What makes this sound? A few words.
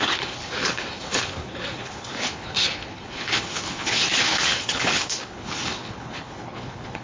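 chip chewing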